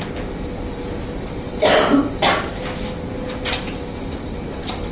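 A person coughing, two sharp coughs in quick succession about one and a half seconds in, followed by a couple of faint short sounds.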